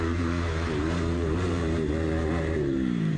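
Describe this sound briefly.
Motocross bike engine under hard riding, revving up and dropping off again and again as its pitch climbs and falls with throttle and gear changes.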